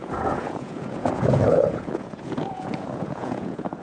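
Gray wolves growling and snarling during a pack dominance scuffle, loudest about one and a half seconds in, with a short steady higher note shortly after.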